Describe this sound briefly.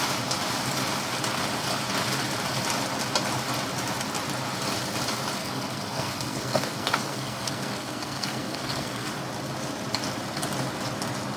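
Leafy greens and beef sizzling in a hot frying pan as they are stir-fried with a wooden spatula, with a few clicks of the spatula against the pan.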